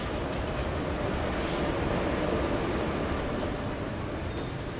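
Train rolling into a station: a steady rumble of wheels on the rails with a few metallic clanks, easing off in the second half as it slows.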